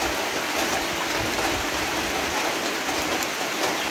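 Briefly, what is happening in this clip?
Heavy rain falling steadily on the trees and foliage.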